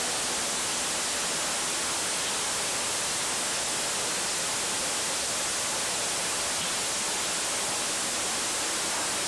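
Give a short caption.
Rain falling steadily, a dense even wash of noise, with faint voices calling out a few times.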